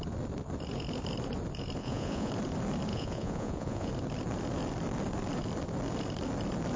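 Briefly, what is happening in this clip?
Steady rush of air buffeting the onboard camera's microphone on a Multiplex Cularis model glider in flight, with a faint high whine that comes and goes.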